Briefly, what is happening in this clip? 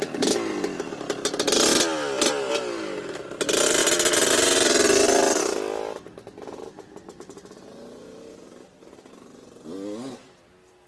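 Two-stroke Honda CR dirt bike engine revving in quick blips.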